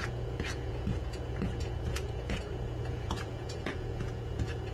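Metal spoon stirring flour and spices on a plate, with faint, irregular clicks and taps of the spoon against the plate, about two a second.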